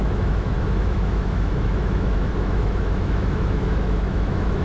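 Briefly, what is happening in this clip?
Hughes 269 light helicopter in steady cruise flight, heard from inside the cockpit: its piston engine and main rotor running at a constant pitch, with rushing air over the canopy.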